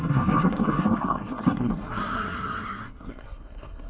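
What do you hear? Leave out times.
A scuba diver breathing through a regulator.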